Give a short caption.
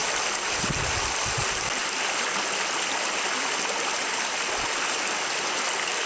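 Shallow rocky creek rushing and splashing steadily over stones in riffles, with a few brief low rumbles underneath.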